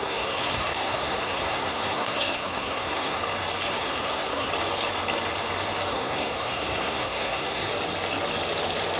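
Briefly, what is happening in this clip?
Thick cucumber and tomato curry simmering in a pan with a steady bubbling sizzle.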